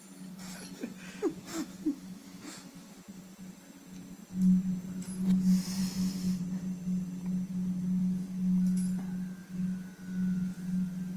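A steady low hum that grows louder about four and a half seconds in and stays on, with a short hiss shortly after.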